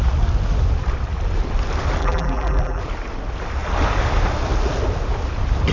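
Sea waves washing and breaking over shoreline rocks, swelling louder twice, with heavy wind rumble on the microphone.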